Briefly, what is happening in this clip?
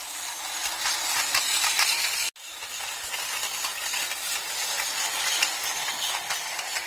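Battery-powered Plarail toy trains running on plastic track: a steady motor whirr with wheels rattling, swelling and fading as they pass, broken by four brief sudden gaps.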